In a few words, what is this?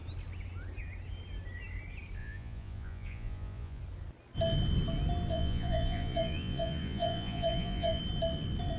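cowbell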